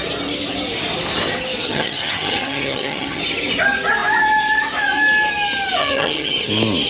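A rooster crows once about three and a half seconds in: a long call of about two and a half seconds that holds its pitch, then drops at the end. Under it, many small caged birds chirp constantly.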